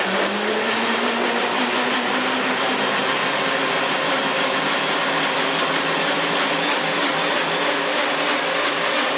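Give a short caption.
Ninja Ultima blender motor starting at speed 10.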